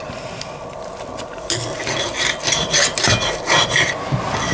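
Knife and fork cutting a bacon-wrapped spring roll on a porcelain plate: the knife scrapes and rasps through the crisp bacon and against the plate in irregular strokes, starting about one and a half seconds in, with one sharp clink of metal on china just after three seconds.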